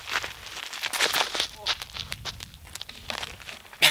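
Footsteps crunching on a dirt and gravel road: many short irregular crunches over a steady low rumble.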